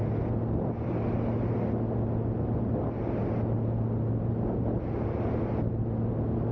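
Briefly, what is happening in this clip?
Steady drone of a Van's RV light aircraft's piston engine and propeller in cruise flight, one unchanging pitch.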